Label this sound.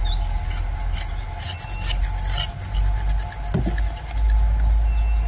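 scraping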